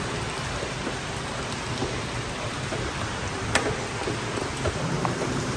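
Steady, faint hiss of water running and dripping inside a cave, with one sharp click about three and a half seconds in.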